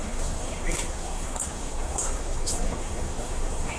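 Two people chewing pizza, with scattered wet mouth smacks and clicks about every half second over a steady low hum.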